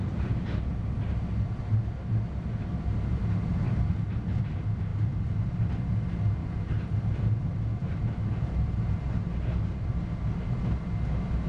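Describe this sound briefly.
PATCO Speedline railcar running at speed, heard from inside the car: a steady low rumble with a few sharp wheel clicks over the rails.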